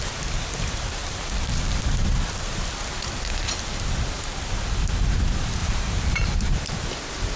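Handling sounds as a charred green coconut, sealed with dough, is gripped in a cloth and lifted out of a clay mud stove: cloth rustling and scattered crackles and scrapes of the burnt husk, over a low rumble.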